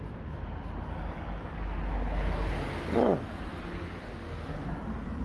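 A car passes close by on the road, its tyre and engine noise swelling and then dropping sharply in pitch as it goes past about three seconds in, over a steady low wind rumble on the microphone.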